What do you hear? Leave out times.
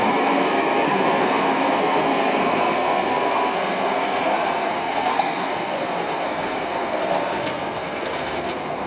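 A long whistle blast of several steady tones.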